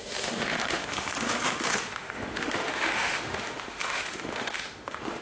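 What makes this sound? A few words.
chip bag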